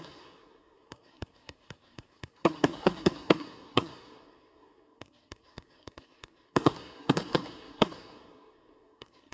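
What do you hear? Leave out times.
A 72-shot, 25 mm compound firework cake (Evolution Firework's NOVA) firing.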